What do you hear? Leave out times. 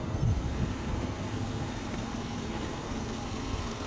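Subaru Legacy Touring Wagon 2.5i's EJ25 flat-four boxer engine idling, heard at the open engine bay.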